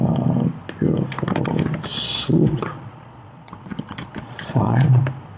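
Computer keyboard typing: scattered key clicks as a line of code is typed and Enter is pressed, with short stretches of low, indistinct speech in between.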